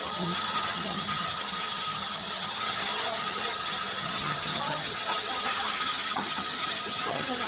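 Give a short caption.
Large vertical band saw of a sawmill running and ripping lengthwise through a log: a loud, steady hiss of the cut with a constant high whine from the blade.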